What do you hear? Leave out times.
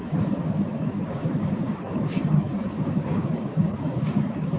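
Low-level steady background noise: a low hum with a constant high-pitched whine over it, and a few faint scattered clicks.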